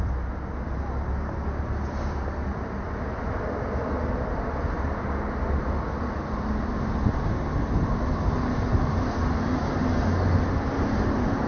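Steady low rumble of road traffic, with an engine hum growing louder in the second half.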